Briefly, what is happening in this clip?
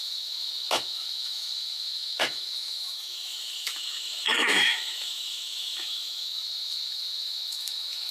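Heavy knife chopping raw pork on a wooden log chopping block.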